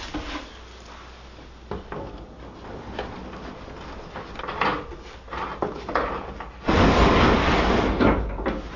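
Handling noise from work on a riding-mower deck on a plywood floor: scattered knocks and clicks, then a louder stretch of scraping and clatter starting about six and a half seconds in, with a sharp knock near the end.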